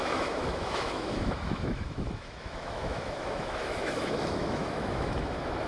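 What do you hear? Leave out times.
Storm wind buffeting the microphone in a steady low rumble, over the sloshing and splashing of floodwater as someone wades through it.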